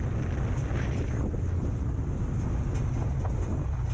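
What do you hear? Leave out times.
Ford Crown Victoria dirt-track race car's V8 engine running hard at racing speed, heard from inside the caged cockpit as a loud, steady, low drone.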